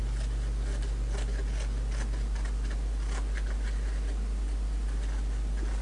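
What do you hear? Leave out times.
Pencil and ruler on cardboard, marking measurements: short, irregular scratches and light taps that come in two spells. A steady low electrical hum runs underneath.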